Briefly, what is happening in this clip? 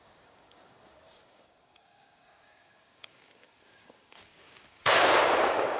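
Three gunshots from hunting guns in a forest.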